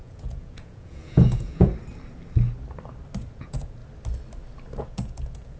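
Typing on a computer keyboard: scattered, irregular keystrokes as numbers are entered, with a couple of heavier thuds about one and a half seconds in.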